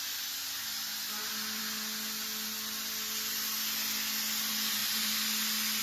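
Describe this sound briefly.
CNC milling machine cutting with an end mill: a steady hiss of coolant spray and machine noise with a steady low hum tone from the spindle and cut.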